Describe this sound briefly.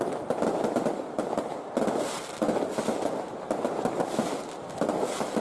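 Fireworks and firecrackers going off without a break, a dense run of cracks, pops and bangs.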